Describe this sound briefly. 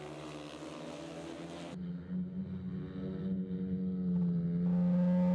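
Speedway motorcycles' single-cylinder engines racing: several engines rising and falling in pitch.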